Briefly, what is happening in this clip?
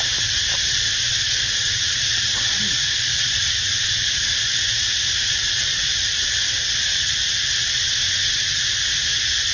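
Dense, steady chorus of insects, a shrill even drone that does not change, with a low rumble underneath.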